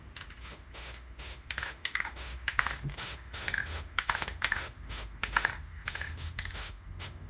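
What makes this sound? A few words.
spray paint can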